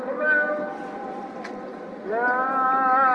Marina Kalkan, Turkey - 915a Muezzin call to prayer (evening)
Recording of an evening call to prayer.
AB stereo recording (17cm) made with Sennheiser MKH 8020 on Sound Devices MixPre-6 II.
Akdeniz Bölgesi, Türkiye, 21 September 2022